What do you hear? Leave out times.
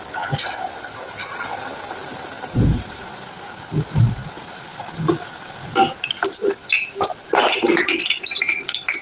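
Churro dough frying in hot oil.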